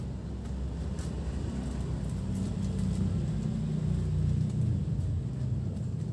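Plastic fruiting bags crinkling, with short clicks as a long metal rod works grain spawn against the plastic sides. Under it, a low rumble swells through the middle and eases near the end.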